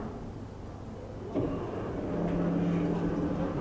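Automatic sliding glass door's motor running with a steady hum, after a sharp click about one and a half seconds in.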